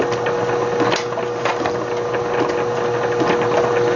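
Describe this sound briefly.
A small bench lathe's motor running with a steady hum, with scraping and many light clicks from hand tools working a fountain-pen part.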